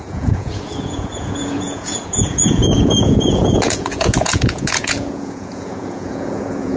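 A small bird chirping a short high note over and over, followed about three and a half seconds in by a quick run of sharp clicks lasting about a second. Faint rustle of handling and wind underneath.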